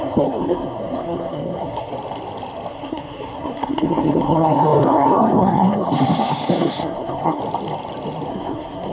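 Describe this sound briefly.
Scuba regulator breathing heard underwater.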